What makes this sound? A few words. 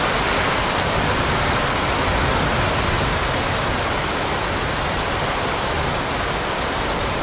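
rain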